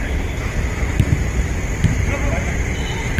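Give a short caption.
Footballers' scattered shouts and calls during a game, with sharp knocks of the ball being kicked several times, over a steady low background hiss.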